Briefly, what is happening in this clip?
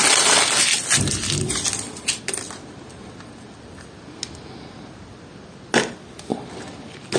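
Thin foil wrapper of a chocolate surprise egg crinkling and tearing as it is handled and peeled off, in two long bursts. In the later part there are only scattered light clicks and taps, one of them sharper.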